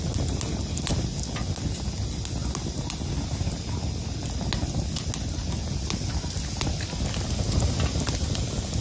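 Split firewood burning in a small steel fire box, crackling with irregular sharp pops over a low steady rumble. The loudest pops come about a second and one and a half seconds in.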